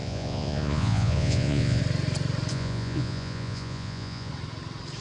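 A motor vehicle's engine passing by: a low engine hum that swells about a second in, falls in pitch as it goes past, and slowly fades.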